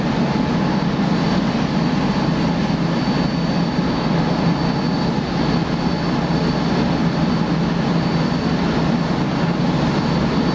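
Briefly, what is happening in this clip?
Boeing 787-8 airliner's Rolls-Royce Trent 1000 jet engines running at taxi power, a steady loud jet noise.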